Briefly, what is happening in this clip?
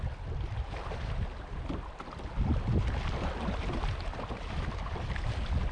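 River water rushing and splashing along a kayak's hull as it drifts through choppy current, with wind buffeting the microphone.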